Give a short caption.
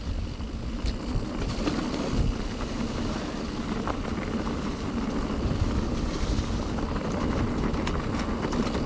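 Wind rushing over the microphone and tyre rumble from a mountain bike being ridden along a trail.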